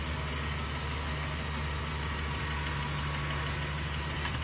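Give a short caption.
Kubota DC-70 combine harvester's diesel engine running steadily as the crawler machine drives out of the paddy onto the bank.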